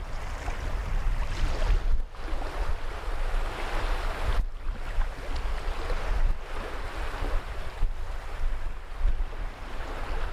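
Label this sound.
ocean waves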